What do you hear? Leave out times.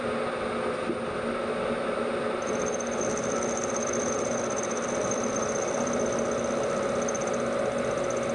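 Bridgeport milling machine running.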